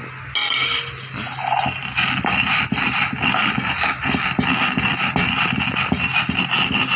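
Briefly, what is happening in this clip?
Stone roller grinding new paddy, rice and sugar on a flat stone slab (sil-batta): a rapid, uneven scraping and knocking of stone on stone.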